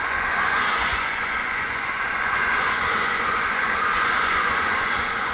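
Steady road noise of car traffic passing alongside a moving bicycle, with wind rumbling on the microphone.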